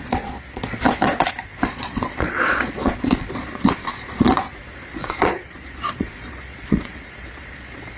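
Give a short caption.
Handling noise from a Nike jump rope.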